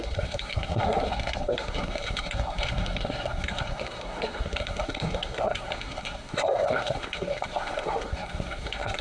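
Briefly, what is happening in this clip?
Water bubbling and trickling, with many small clicks throughout and a few louder gurgling surges.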